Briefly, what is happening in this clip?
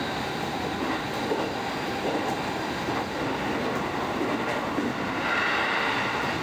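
Passenger train running at speed, heard from inside the car: a steady noise of wheels on rails.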